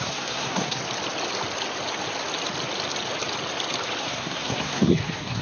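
Small ice-fringed mountain stream trickling and splashing over rocks, a steady rush of water. Low buffets of wind on the microphone come in about five seconds in and again at the end, louder than the water.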